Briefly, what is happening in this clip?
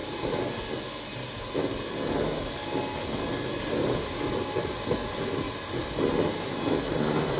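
Electric hand mixer running steadily at speed, its beaters whipping egg whites in a stainless steel bowl as the whites begin to stiffen.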